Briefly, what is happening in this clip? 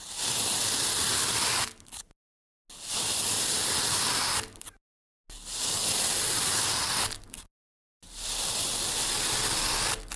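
Large knife slicing down through a packed block of sand, a steady hissing scrape with each stroke.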